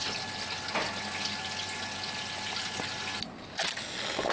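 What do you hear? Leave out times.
Kerosene being pumped into a Toyotomi Omni heater's fuel tank.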